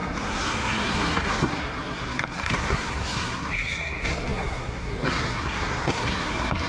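Ice hockey play around the net: skates scraping on the ice and sticks and puck knocking, with a referee's whistle blown once, briefly, about three and a half seconds in, stopping play.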